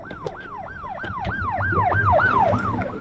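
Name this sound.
siren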